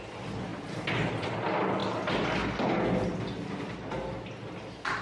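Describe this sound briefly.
Water from a hand-held shower spraying onto a wet dog in a stainless steel grooming tub, with several sharp knocks and splashes against the steel.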